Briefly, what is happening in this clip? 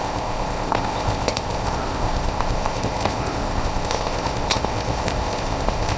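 Wood campfire crackling, with sharp pops at irregular intervals.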